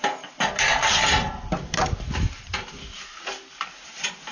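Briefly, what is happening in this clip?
Sheet-metal siding being handled and cut by hand: irregular clicks, clanks and scraping rustles of the thin metal piece.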